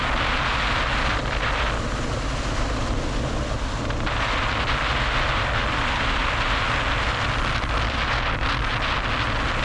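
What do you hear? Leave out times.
Road noise of a car driving on a freeway: steady tyre and wind noise over a low rumble.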